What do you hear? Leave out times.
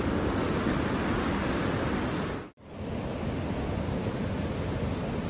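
Rushing water of a mountain trout creek, a steady even roar of current over rocks.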